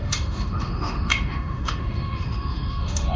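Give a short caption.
Birds calling: a dove's low cooing.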